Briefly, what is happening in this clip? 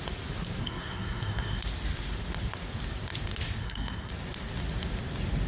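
Fire pit fire crackling: irregular sharp pops and snaps over a low rumble.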